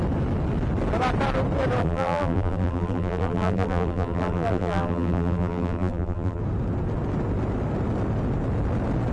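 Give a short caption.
Heavy wind rush over the microphone of a TVS Apache RTR 160 2V motorcycle riding at about 90 to 100 km/h, with its single-cylinder engine running steadily at high revs underneath.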